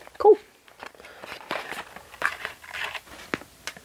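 Cardboard-and-plastic toy packaging of a teether being handled: irregular rustling and scraping with light taps and a sharp click about three and a half seconds in.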